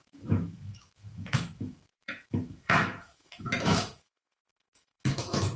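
Plastic K'nex rods and connectors knocking and rattling as the large model is lifted, tilted and set back on a wooden table: a string of separate knocks and clatters, roughly one a second, with a denser cluster near the end.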